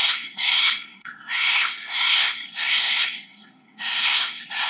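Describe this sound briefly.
Cockatoo screeching.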